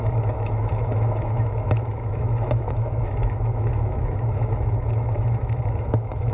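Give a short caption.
Steady wind and road rumble of a moving bicycle, picked up through a handlebar-mounted GoPro Hero 4, with a constant low drone and many small rattling ticks from the bike.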